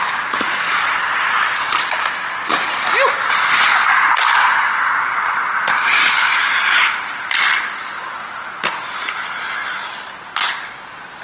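Inline skate wheels rolling back and forth on a concrete mini ramp, a hiss that swells and fades, cut by about five sharp clacks as the skates hit the coping. The loudest clack comes about a third of the way in.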